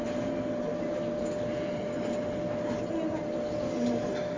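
Tatra K2P tram heard from inside the driver's cab: a steady electrical hum holding one constant pitch over a low, even running rumble.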